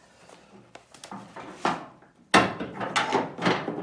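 Tailgate handle and latch hardware being forced and worked into the handle opening of a Chevrolet C10 tailgate with a screwdriver. A few small clicks come first, then about four loud scraping, rattling strokes in the last second and a half.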